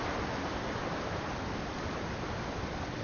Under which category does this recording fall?
Soundscapes > Urban